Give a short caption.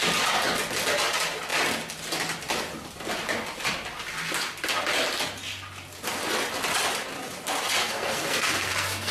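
Latex 260 modelling balloons rubbing against each other in irregular scrapes as they are twisted and fastened by hand.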